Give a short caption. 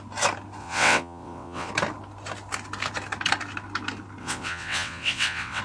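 A toy's cardboard box with a clear plastic window being handled and opened.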